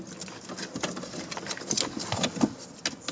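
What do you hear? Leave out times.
Irregular small clicks and rustles of a car's wiring harness and plastic plug connectors being handled and pulled loose.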